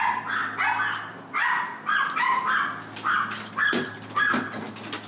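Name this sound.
dog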